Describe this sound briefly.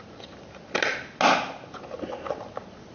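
Small hard-plastic Polly Pocket toy being handled: a few sharp clicks and snaps.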